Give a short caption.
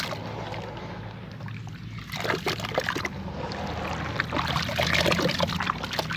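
Wet, gritty grey lumps crumbled and squeezed by hand into a basin of muddy water: crumbs and slurry splash and trickle back in, with sloshing as the hands dip. It comes in spells with short pauses.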